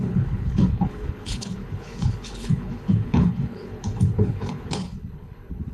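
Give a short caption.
A black plastic cover panel on a washing machine being pushed and knocked into place by hand: a series of sharp plastic clicks and knocks over a low rumble.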